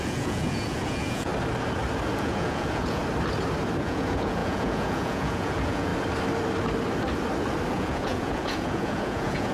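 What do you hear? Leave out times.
Narrow-gauge steam locomotive working slowly past.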